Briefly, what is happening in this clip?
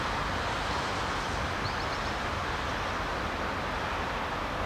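Steady wind buffeting the microphone with a constant low rumble, over an even outdoor hiss.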